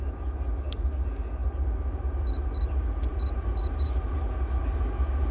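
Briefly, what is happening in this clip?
Norfolk Southern freight train at a rail yard.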